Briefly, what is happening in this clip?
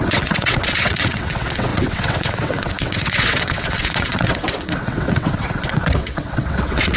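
An egg sizzling and crackling in a frying pan under a heated Moai figure, with a steady hiss and frequent irregular sharp pops.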